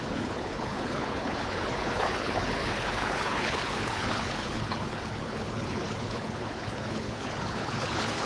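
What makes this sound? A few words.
waves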